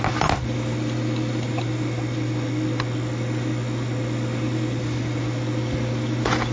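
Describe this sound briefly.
Steady low hum.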